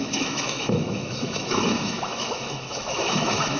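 Water sloshing around a paddled tour boat, with irregular swells of paddle strokes and a single knock about half a second in.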